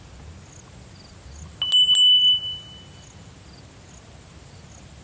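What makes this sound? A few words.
bell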